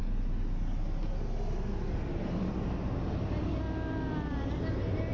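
Loud, steady engine and machinery rumble on an airport ramp, with a faint voice about three and a half seconds in.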